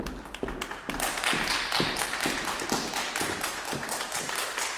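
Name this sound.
audience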